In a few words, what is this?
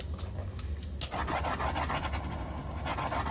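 torch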